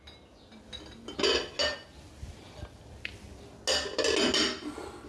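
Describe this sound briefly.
A plate and a steel bowl clinking together as the plate cover is lifted off the bowl and set back down.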